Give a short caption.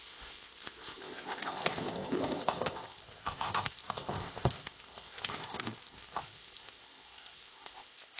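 Underwater sounds around a spearfisher's speargun.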